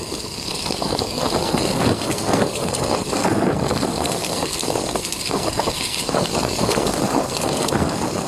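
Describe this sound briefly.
Wind rushing over the microphone and tyre noise from a bicycle moving fast along the road, with many small rattles and clicks from the bike.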